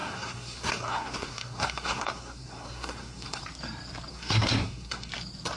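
Footsteps crunching on gravel, with a louder thump about four and a half seconds in as a plastic hard-shell trunk is set onto a metal luggage rack.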